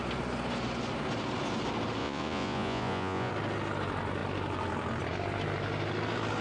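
Mahindra Arjun Novo 605 DI turbo tractor's diesel engine running steadily while the tractor works hard, compacted ground in four-wheel drive, growing slightly louder near the end.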